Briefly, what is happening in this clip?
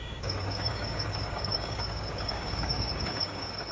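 Diesel engines of heavy earthmoving machinery, a bulldozer working with a dump truck, running steadily.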